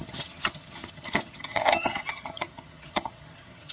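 Light clicks and knocks of a plastic cartridge oil filter housing cap being unscrewed and lifted out of the engine, with a brief pitched call about two seconds in.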